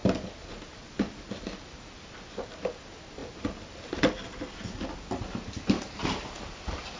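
A Jack Russell puppy pushing and knocking a small cardboard box about: a dozen or so irregular short knocks and scuffs of the box, the strongest about half a second in, near the middle and near the end.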